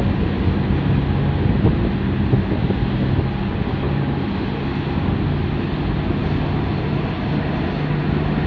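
Low, steady hum of a large container ship passing close by, under the rumble of wind on the microphone.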